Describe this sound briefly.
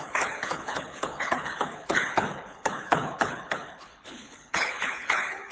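A caique hopping along a hard stone countertop.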